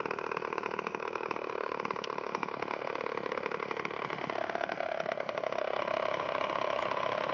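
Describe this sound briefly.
Vintage Homelite 900-series two-stroke chainsaw running unloaded on the ground.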